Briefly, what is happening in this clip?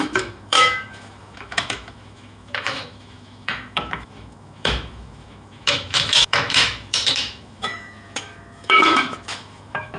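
A series of sharp metallic clinks and knocks as parts of an old drill press and a steel disc are handled.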